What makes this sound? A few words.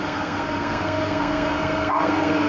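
diesel locomotive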